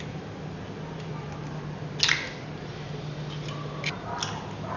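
An egg is cracked against the rim of a ceramic bowl with one sharp crack about two seconds in, then a few small taps as the shell is pulled apart and the egg drops into the bowl. A low steady hum runs underneath.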